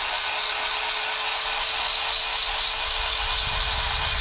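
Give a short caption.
A high-speed grinder porting a Mazda F2 cylinder head: a steady high whine with rough grinding noise as the cutter works the metal.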